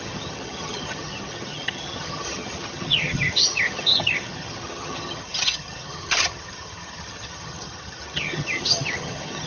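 Small birds give short runs of quick high chirps twice over a steady outdoor background hiss. Between the runs come two sharp clicks; the second click is the loudest sound.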